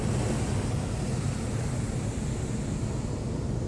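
Hot air balloon's propane burner firing, a loud steady rushing blast.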